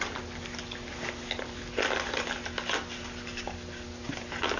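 A child biting and chewing a Bertie Bott's jelly bean: a scatter of short crunches and clicks, busiest about two to three seconds in and again near the end, over a faint steady hum.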